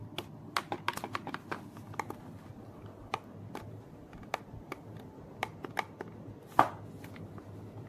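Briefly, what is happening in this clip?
Irregular sharp clicks and taps from objects being handled, over faint low background noise.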